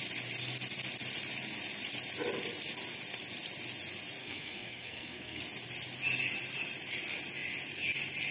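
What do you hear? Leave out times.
Pakoda batter deep-frying in hot oil in an aluminium kadai.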